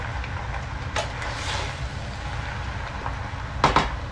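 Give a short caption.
Wooden spoons stirring and tossing penne with meat sauce in a large metal pan, scraping through the pasta, with a few sharp knocks of a spoon against the pan. A steady low rumble runs underneath.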